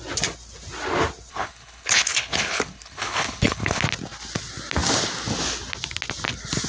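Footsteps and camera handling noise: rustling against clothing and an irregular run of sharp clicks and knocks as the camera is bumped and moved, the loudest about halfway through and again near the end.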